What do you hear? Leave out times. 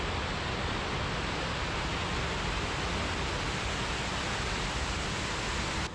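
Water rushing steadily over a low river dam's spillway.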